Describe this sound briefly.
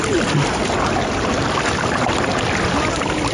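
River water gently lapping and trickling against a paddled coracle, a soft steady water sound.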